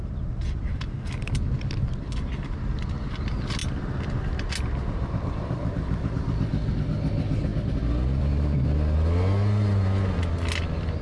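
Low traffic rumble with a motor vehicle passing close by, its engine swelling to the loudest point a little over two-thirds through and then fading. Scattered sharp crunching clicks from cats chewing dry food.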